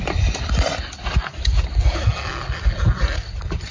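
Irregular low thumps and bumps with faint rustling: plastic containers and a mesh insect cage being handled on a table.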